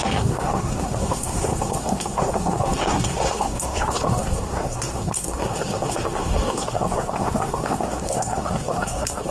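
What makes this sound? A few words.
boiling curry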